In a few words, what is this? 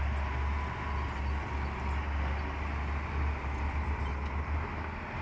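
bulldozer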